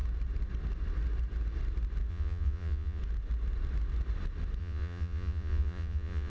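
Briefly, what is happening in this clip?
A 4WD driving at speed on a gravel road: a steady, loud low rumble of tyres on gravel and wind on the vehicle-mounted camera.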